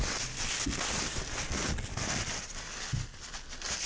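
Paper napkin rustling and crinkling in the hands as they are wiped clean, with small irregular crackles.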